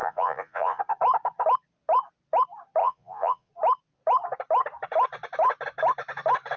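White-breasted waterhens calling: a short upward-rising call repeated about two to three times a second, with more calls overlapping in between, growing denser and rougher from about halfway through.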